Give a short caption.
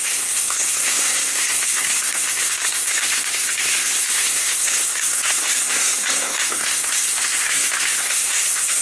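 A high-pressure spray hissing steadily.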